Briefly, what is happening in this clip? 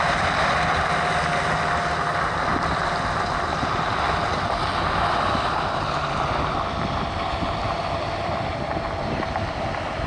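British Army Pinzgauer 6x6 utility vehicle driving past on a wet gravel track.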